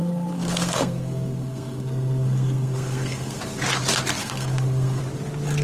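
Paper crinkling in the hands in three short crackly bursts, over a low sustained droning tone that steps down and back up in pitch.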